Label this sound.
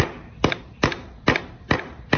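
hammer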